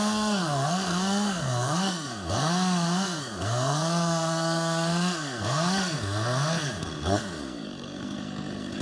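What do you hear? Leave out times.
Stihl MS500i two-stroke chainsaw cutting through a large ash log at full throttle, its engine pitch dipping and recovering again and again as the chain loads up in the cut.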